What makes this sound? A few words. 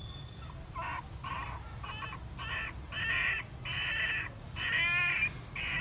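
crow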